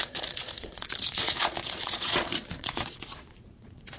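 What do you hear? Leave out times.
Foil wrapper of a Donruss Optic football card pack being torn open and crinkled by hand.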